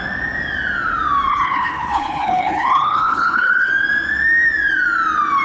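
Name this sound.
fire engine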